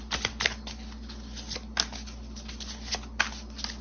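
Cards being handled and dealt onto a card spread: a string of light, irregular clicks and slaps of card stock as hexagon-shaped cards come off a stack and are laid down. A low steady hum runs underneath.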